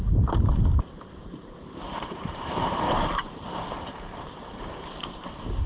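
Low rumble of wind on the microphone out on a boat, dropping away abruptly about a second in and returning near the end, with a faint hiss of open water between and three sharp clicks.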